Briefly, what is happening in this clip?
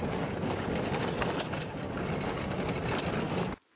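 Old car heard from inside the cabin while driving on a cracked concrete road: loud, steady engine and tyre noise with a few sharp knocks from bumps.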